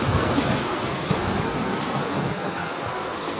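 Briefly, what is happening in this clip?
Small sea waves washing and splashing against the rocks of a breakwater.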